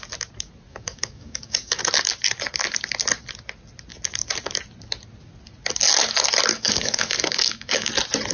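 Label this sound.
booster pack wrapper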